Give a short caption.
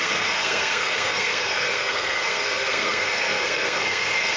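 Electric hand mixer running steadily, its beaters whipping a thick sugar-and-egg filling toward stiff peaks in a glass bowl. The motor whine wavers slightly in pitch.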